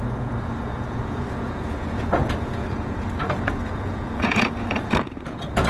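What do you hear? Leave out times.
Knocks and clunks of a heavy steel AC compressor shell being rocked loose and lifted out of a condensing unit's base.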